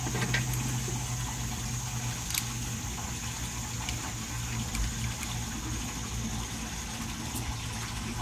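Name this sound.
refrigerant hose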